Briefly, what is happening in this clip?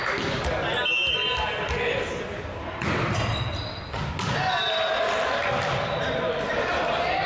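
Volleyball players' voices calling out in a reverberant gymnasium, mixed with sharp thuds of the ball being bounced and struck.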